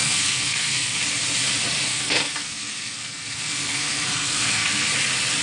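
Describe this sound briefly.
Garlic and onion frying in oil in a wok, with a few sharp taps of a metal spatula.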